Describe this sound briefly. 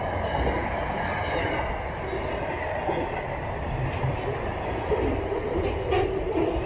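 Freight train's container wagons rolling past: a steady rumble of steel wheels on rail, with faint high squealing tones and a few scattered clicks from the wheels over the joints.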